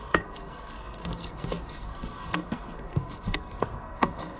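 Wooden spoon stirring a simmering curry in an enamel pot, giving scattered irregular clicks, taps and scrapes over a faint steady hiss.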